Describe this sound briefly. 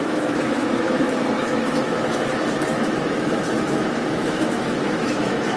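Kitchen mixer tap running steadily into the sink.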